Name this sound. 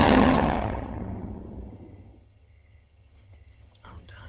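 bang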